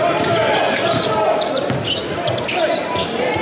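Arena sound of a basketball game: a basketball bouncing on the hardwood court as it is dribbled, with scattered short knocks over a low murmur of voices.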